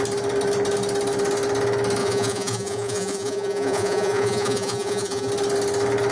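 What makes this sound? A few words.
wood lathe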